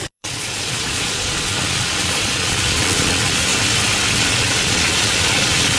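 Tap water pouring into a steel bowl of rice as it is washed: a steady splashing hiss that grows slowly louder as the bowl fills.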